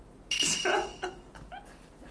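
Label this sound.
human voice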